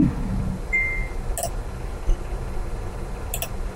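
Computer mouse button clicks, quiet and sharp: one click about one and a half seconds in and a quick pair near the end.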